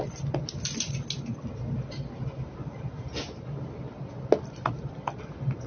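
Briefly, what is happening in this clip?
Small dog moving about excitedly.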